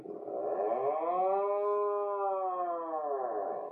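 Recorded seabird call played back: one long, drawn-out call that rises in pitch and falls again, lasting nearly four seconds.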